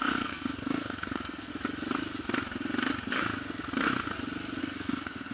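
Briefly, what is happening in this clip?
Quad (ATV) engine running steadily while being ridden off-road.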